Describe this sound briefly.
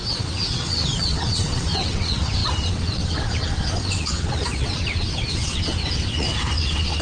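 Chickens.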